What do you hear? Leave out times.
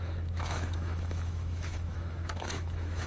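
A spade digging into grassy turf and soil.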